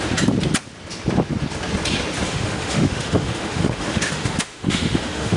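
Vintage stationary hay baler being started: its drive and machinery run with rapid, irregular knocks and clatter, dropping out briefly about half a second in and again near the end.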